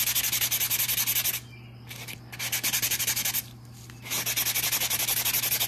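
Coarse side of a nail buffing block rubbed quickly back and forth over a hardened acrylic nail, a fast scratchy rasping in three bouts with short pauses between, smoothing the filed surface.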